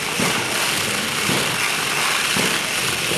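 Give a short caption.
Steady hiss of foam spraying from a hand-held lance nozzle, mixed with a continuous scatter of small crackles.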